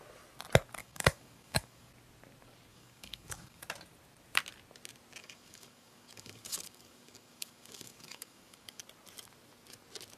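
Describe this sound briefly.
Paper and small craft tools handled on a desk.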